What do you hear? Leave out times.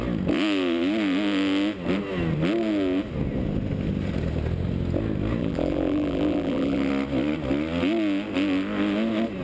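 2011 Kawasaki KX250F's four-stroke single-cylinder engine revving up and falling back over and over as the rider works the throttle and gears along the track, heard from the rider's helmet.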